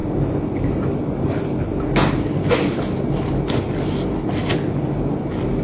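A person chewing food with the mouth closed, faint, with a few short crackly rustles about two to four and a half seconds in as Arabic flatbread is handled and torn.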